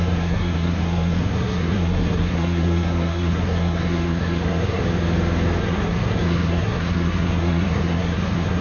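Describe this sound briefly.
Cessna 150's Continental O-200 four-cylinder engine and propeller running steadily in flight, heard inside the cabin as a constant low hum.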